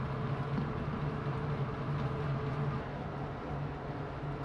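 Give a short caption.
Steady low drone with an even rumble underneath, the running noise of a vehicle.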